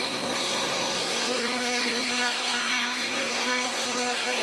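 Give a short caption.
Wet/dry shop vacuum running steadily at full speed.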